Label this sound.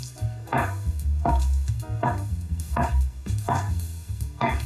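knife chopping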